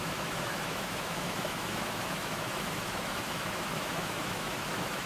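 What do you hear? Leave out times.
A small stepped garden cascade, with water tumbling over rock ledges and splashing down a rocky stream bed in a steady, unchanging rush.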